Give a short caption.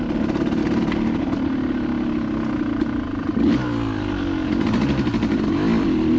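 Dirt bike engine running while riding a dirt trail, its pitch rising and falling with the throttle, with scattered knocks and clatter from the bike over the rough ground.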